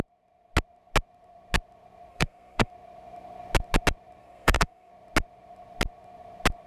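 Electrical dropout on the recording's audio line: the usual in-flight sound is gone, leaving a faint steady hum that slowly grows, broken by sharp, loud crackles and pops at irregular intervals, about two a second.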